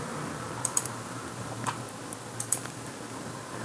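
A few faint, separate computer mouse clicks against near silence.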